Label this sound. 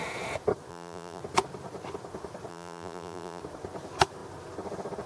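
camera zoom motor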